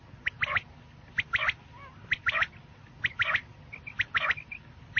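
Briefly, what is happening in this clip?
Quail calling repeatedly.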